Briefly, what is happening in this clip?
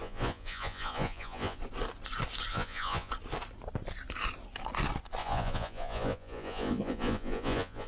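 Refrozen foam ice being bitten and chewed close to the microphone: a dense run of brittle crunches and crackles in quick, irregular snaps.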